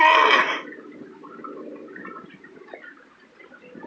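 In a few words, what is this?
sea lion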